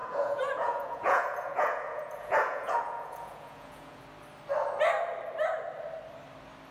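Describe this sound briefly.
Several dogs barking and yipping repeatedly in short bouts.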